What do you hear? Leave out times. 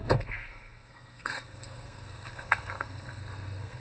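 Knocks and clicks of things being handled.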